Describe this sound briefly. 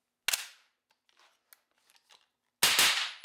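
Suppressed 9mm gunfire from a Zenith Z5P carbine fitted with an AB Suppressor F-4L and run on a Franklin Armory binary trigger.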